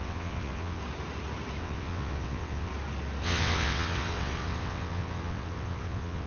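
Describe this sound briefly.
Busy street traffic: a steady low rumble of passing cars, buses and trucks.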